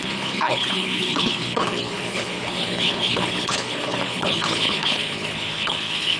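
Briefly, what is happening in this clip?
Scattered sharp slaps of volleyballs being struck and bouncing on a hard outdoor court, about a dozen, irregularly spaced. Underneath runs a steady high chirring and a low steady hum.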